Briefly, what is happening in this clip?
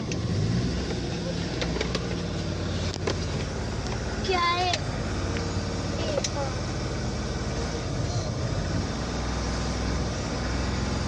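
Suzuki Mehran's small three-cylinder petrol engine running steadily, heard from inside the cabin.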